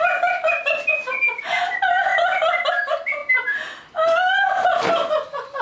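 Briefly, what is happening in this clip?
A woman's high-pitched laughter in a long, choppy run that slides downward in pitch.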